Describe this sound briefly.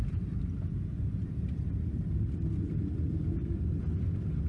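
Deep cabin rumble of a Boeing 777-200 rolling along the runway after landing, slowly getting quieter as the aircraft slows.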